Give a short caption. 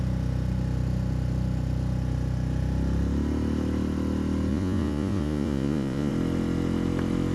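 Outboard motor on an inflatable boat running steadily while under way.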